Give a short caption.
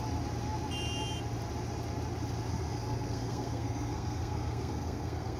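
Wirtgen W 100 H cold milling machine running steadily, its diesel engine humming under the constant grinding of the milling drum tearing up asphalt as the conveyor loads a tipper truck.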